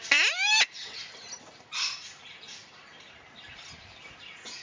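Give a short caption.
Male red-sided Eclectus parrot calling.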